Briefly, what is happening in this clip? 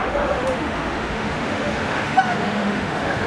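Players' voices calling and shouting across a small-sided football pitch, with now and then the sharp thud of the ball being kicked.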